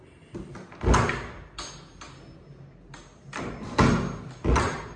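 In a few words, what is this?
sliding door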